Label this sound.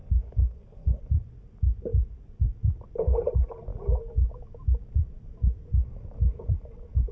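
thumping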